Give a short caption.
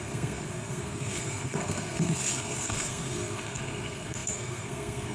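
Computer keyboard typing: irregular, scattered keystrokes with short pauses between them.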